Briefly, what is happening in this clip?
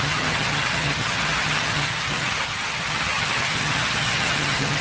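Storm rain falling steadily, a dense even hiss.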